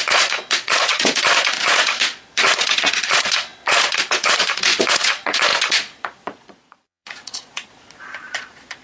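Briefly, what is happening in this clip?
Tokyo Marui Walther MPL gas blowback airsoft submachine gun firing full-auto bursts while ejecting plastic cartridges, each shot a sharp rapid clack. Three short bursts come first.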